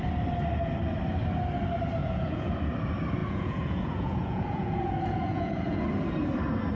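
Toei Shinjuku Line train set 10-470 heard from inside the car: the traction motors' electric whine falls slowly and steadily in pitch over a constant rumble of wheels on rail as the train slows.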